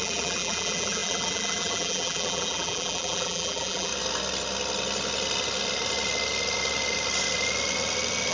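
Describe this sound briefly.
Cat 623E elevating (paddle) scraper loading: its diesel engine working steadily under load.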